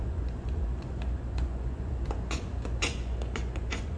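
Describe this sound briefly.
Scattered light clicks and taps at an irregular pace.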